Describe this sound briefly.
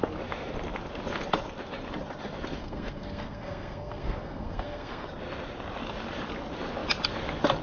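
Mountain bike rolling over a dirt trail: steady tyre and riding noise, with a knock or rattle now and then as it goes over bumps.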